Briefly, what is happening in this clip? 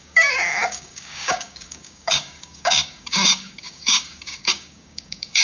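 Pomeranian vocalizing.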